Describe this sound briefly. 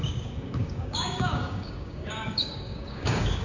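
A basketball game in a gym: the ball bouncing on the hardwood court while players and spectators call out, the sounds echoing in the large hall.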